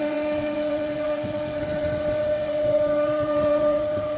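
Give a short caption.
CNC router spindle whining at a steady pitch, with a hiss, as the bit carves grooves into a wooden panel. The tone breaks off briefly and picks up again a few times.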